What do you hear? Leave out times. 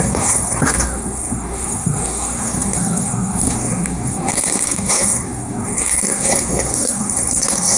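Homemade blue floam being squeezed and poked by hand, giving irregular small crackles and crinkling noises with no steady rhythm.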